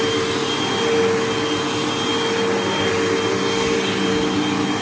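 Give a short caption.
A Hoover WindTunnel Whole House Rewind upright vacuum runs steadily on carpet, with its brush roll turning on a freshly replaced belt that is working, not smoking.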